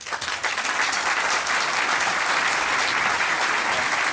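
Audience applauding, starting suddenly and swelling within the first second, then holding steady.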